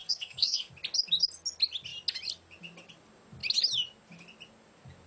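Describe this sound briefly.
Caged European goldfinch singing.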